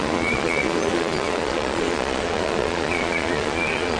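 Steady rushing noise of running water, with a few short bird chirps about half a second in and again near the end.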